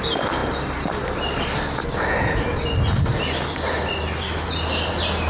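Footsteps on a dirt woodland path, a few irregular steps, with faint bird chirps in the background.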